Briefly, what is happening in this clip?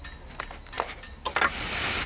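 Motorcycle riding noise fading away as the bike slows to a stop, leaving a low, steady rumble.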